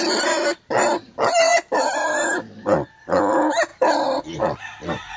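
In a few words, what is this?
pig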